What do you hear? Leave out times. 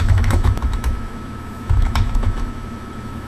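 Typing on a computer keyboard: irregular key clicks in short runs and pauses, entering terminal commands, over a faint steady whine.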